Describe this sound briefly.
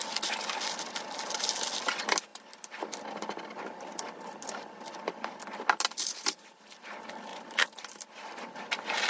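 Soft packing sounds: a cloth wiping a clear plastic phone case.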